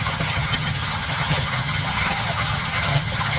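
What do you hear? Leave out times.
Steady hiss of water at a sink, with a few light clicks and knocks as the wet plastic fan grille and blade are handled and stood up to drip.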